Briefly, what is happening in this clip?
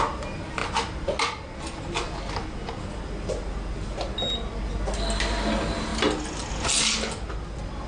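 Electric cup sealing machine for bubble tea running a sealing cycle.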